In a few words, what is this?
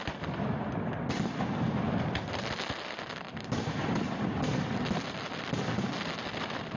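fireworks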